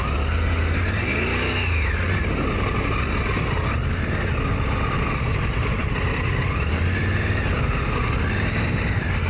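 Triumph Tiger 900's three-cylinder engine running at low speed, its revs rising and falling a few times as the rear tyre slips for grip on wet rock.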